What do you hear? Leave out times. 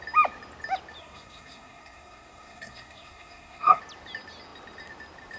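Hare-hunting hounds giving tongue in the scrub: a scattered string of short, high yelps, each falling in pitch, heard as the dogs work a hare's scent.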